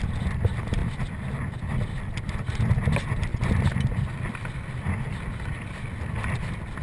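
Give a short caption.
Mountain bike riding over a rough dirt trail: a steady low rumble of tyres and wind on the microphone, broken by several sharp knocks and rattles from the bike.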